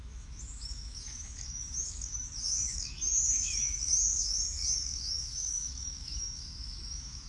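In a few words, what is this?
birds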